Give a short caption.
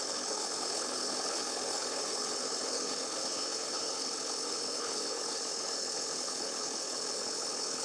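Two short knocks.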